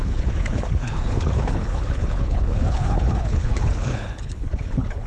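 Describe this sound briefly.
Wind buffeting the microphone, with sea water lapping and sloshing around the stern of a drifting boat.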